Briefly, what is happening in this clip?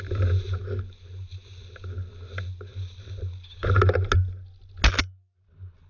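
Dry grass and brush swishing against a hunter walking through tall cover.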